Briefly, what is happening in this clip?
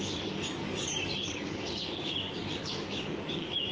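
Small birds chirping: many short, high chirps, irregular and overlapping, over a steady low background noise.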